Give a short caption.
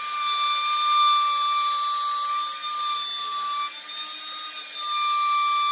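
Electric plunge router (a Dongcheng) running with a steady high whine as its bit cuts a profile along the edge of a pine frame.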